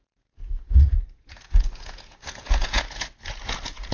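A foil trading-card pack crinkling as gloved hands pick it up and tear it open, with a few soft handling thumps. The sound starts about half a second in.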